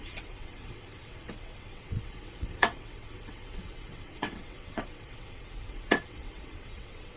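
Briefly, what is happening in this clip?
Cats playing on a hard floor.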